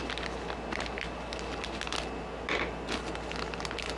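Small RC kit parts handled and set down on a tabletop: scattered light clicks and crackles, with one sharper click about two and a half seconds in.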